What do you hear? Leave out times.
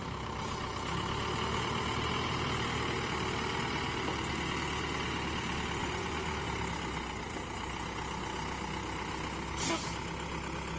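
Diesel engine of an XWTM grapple excavator running steadily under load while it lifts and swings a bundle of eucalyptus logs.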